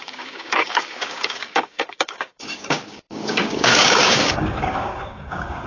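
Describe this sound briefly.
Wooden framing of a trailer add-on room being torn down: a string of sharp wooden cracks and knocks.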